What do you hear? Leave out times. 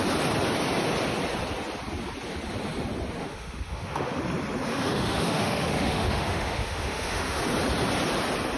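Small sea waves breaking and washing over shallow sand at the shoreline.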